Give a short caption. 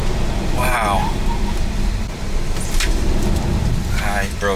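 Cabin noise of a Tesla Model 3 Performance under way on a test track: a steady low rumble of tyre and road noise as the electric car gets up to speed.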